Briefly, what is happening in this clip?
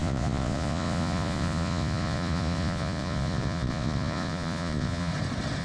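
Engine running steadily.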